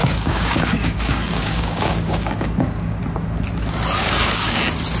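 Clear plastic shrink-wrap being peeled and pulled off a cardboard box, crinkling and crackling with small irregular clicks. It is denser about four seconds in.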